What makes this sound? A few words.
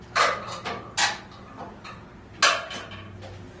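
gym equipment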